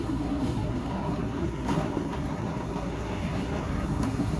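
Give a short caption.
JCB backhoe loader's diesel engine running steadily under hydraulic load as the rear bucket digs and drags through brush, with scattered sharp knocks from the bucket and arm working.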